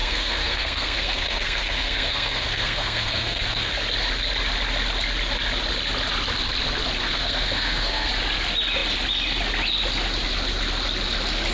中路坑溪, 埔里鎮桃米里 - The sound of water streams
The sound of water streams, Chicken sounds
Puli Township, Nantou County, Taiwan, April 2015